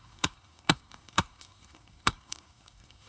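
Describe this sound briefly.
A carving axe hewing a split green-wood spoon blank against a chopping stump.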